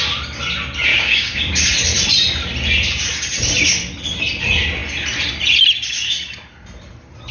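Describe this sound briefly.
Budgerigar chicks squawking almost without pause, raspy and scratchy.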